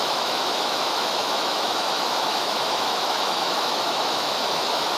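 Steady rushing of a shallow, fast river running over stones and riffles, an even hiss without breaks.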